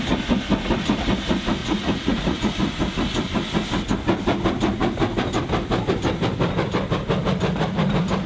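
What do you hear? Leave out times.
Steam locomotive working hard as it hauls a passenger train past.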